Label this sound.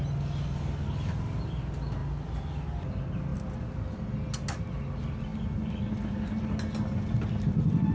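engine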